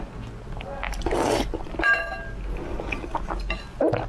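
Utensils on a stone bowl of noodle soup: a metal spoon strikes the bowl about halfway through with a short metallic ring, among small clicks of chopsticks and spoon. Just before the clink comes a brief breathy rush of noise.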